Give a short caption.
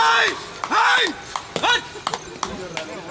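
Two drawn-out shouted calls from players.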